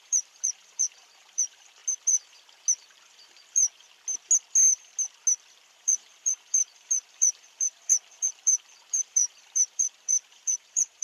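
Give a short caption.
Nature ambience.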